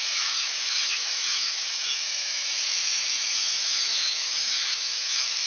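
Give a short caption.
Electric angle grinder running continuously, its disc grinding into the wood of a spoon being shaped.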